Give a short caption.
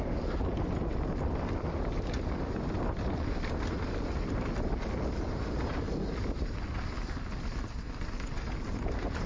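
Enduro motorcycle being ridden, its engine running under changing throttle and mixed with wind buffeting the microphone.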